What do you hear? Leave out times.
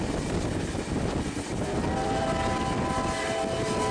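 Steam train running noise heard from aboard: a steady rush of wheels, rail and wind.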